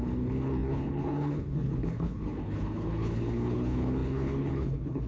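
Modified Abarth 124 Spider's turbocharged 1.4-litre four-cylinder, breathing through a 200-cell sports cat and a Monza exhaust with its valves wired open, pulling under acceleration. The engine note climbs, dips about one and a half seconds in and climbs again, then drops off about four and a half seconds in.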